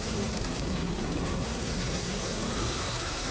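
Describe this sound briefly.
Yamaha R1 inline-four sports bike engine under hard riding, heard from the bike itself with a steady rush of wind.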